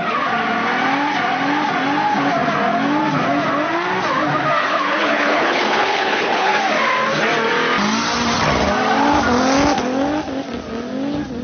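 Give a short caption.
Drift cars' engines revving hard, pitch climbing and dropping over and over as they slide, with tyre squeal from the spinning, sliding tyres.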